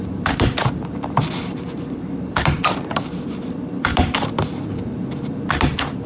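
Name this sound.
hole punch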